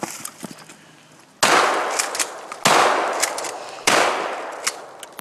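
Three Browning 12-gauge shotgun shots fired into a tree trunk, about a second and a quarter apart, each trailing off in echo.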